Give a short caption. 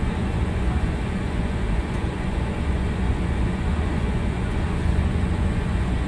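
Cabin noise inside a NovaBus LFS HEV hybrid transit bus: a steady low rumble from the drivetrain and road.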